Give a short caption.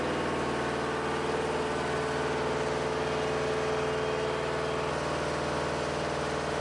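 Engine of an MJ-1C bomb lift truck idling steadily.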